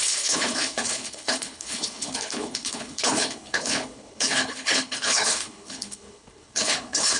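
Metal spatula scraping and clinking against a metal wok in quick, irregular strokes, stirring cumin seeds and bay leaves frying in oil, with the oil sizzling underneath: the spices being tempered.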